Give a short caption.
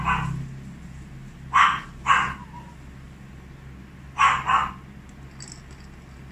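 A dog barking in short bursts, often in twos or threes, about fifteen times.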